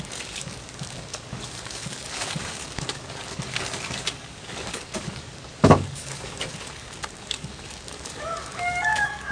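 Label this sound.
rooster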